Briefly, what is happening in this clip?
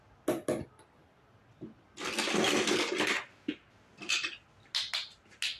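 Plastic toy kitchen pieces (play food, toy plates and cups) being picked up and set down on a table: scattered light clicks and taps.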